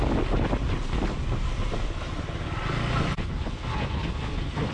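Wind rushing over an action camera's microphone on a moving KTM motorcycle, with the bike's engine running underneath.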